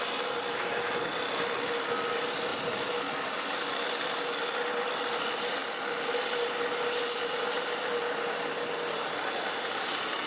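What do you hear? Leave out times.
Old harbour crane travelling along its gantry bridge.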